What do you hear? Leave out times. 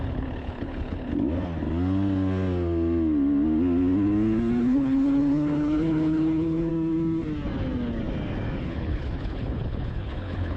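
Husqvarna TE 300 Pro two-stroke single-cylinder enduro motorcycle being ridden, its engine revving up hard in three bursts.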